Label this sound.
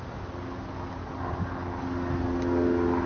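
engine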